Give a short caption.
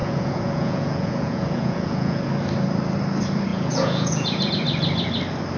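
Steady high insect drone of the forest.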